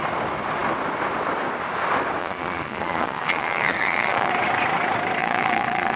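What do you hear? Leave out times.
Rental go-kart engine heard from the driver's helmet over about a lap.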